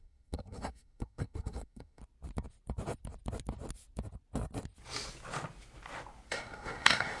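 Ballpoint pen writing on the paper of a ring-binder diary: a quick run of short scratching strokes. About five seconds in it turns to a denser, steadier scratching, with one louder scrape near the end.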